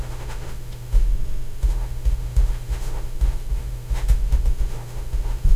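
A stylus writing on a tablet: soft, irregular scratching strokes of handwriting, over a low steady hum.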